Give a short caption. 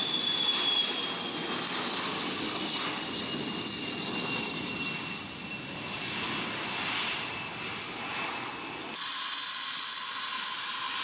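Learjet 31A business jet's twin turbofan engines departing.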